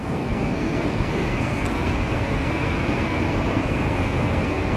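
Shinkansen bullet train passing at high speed on an elevated viaduct: a loud, steady rush of air and wheel rumble with a hiss on top. It surges in at the start, holds, and begins to ease near the end.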